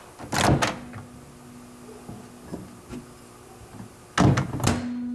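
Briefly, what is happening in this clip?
A 1988 Sharp Carousel II microwave oven hums as it runs, now repaired.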